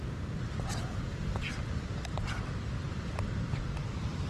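Metal spoon clinking and scraping in a metal camp pot as simmering chili is stirred, heard as scattered sharp clicks over a steady low rumble.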